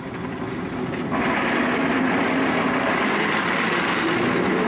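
Vintage Moscow tram passing close by, giving a loud, steady mechanical rattle that starts suddenly about a second in and cuts off sharply near the end.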